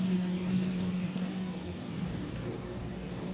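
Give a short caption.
N scale model freight cars rolling past close by on the layout track.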